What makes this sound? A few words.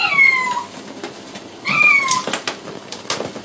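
kitten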